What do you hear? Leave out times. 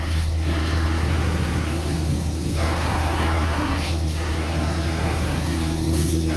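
Carpet extractor running steadily while its wand sprays and draws solution through the carpet, the hiss rising and falling with each pass.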